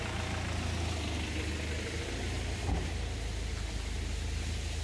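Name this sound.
minibus engine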